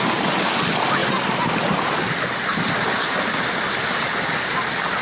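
Steady rush of water along a sailboat's hull as it moves, with wind on the microphone and a few light splashes from dolphins breaking the surface at the bow.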